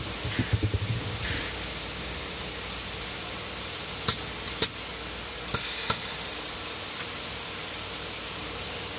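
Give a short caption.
Valve seat boring machine running steadily with a high whine as its cutter machines a valve seat in a cylinder head.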